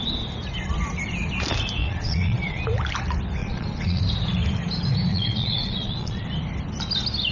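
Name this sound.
birds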